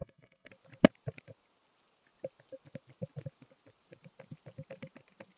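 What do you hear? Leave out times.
Irregular clicks and knocks of handheld cupping cups with valve tops being placed, moved and lifted on a person's back.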